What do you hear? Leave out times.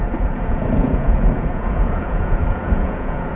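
Mazda RX-8's rotary engine idling while the car stands still, heard from inside the cabin as a steady low rumble.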